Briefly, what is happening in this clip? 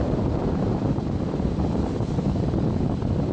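Steady wind buffeting on the microphone of a camera riding on a moving motorcycle at about 30 to 40 mph. Beneath it runs the BMW K1300S's inline four-cylinder engine.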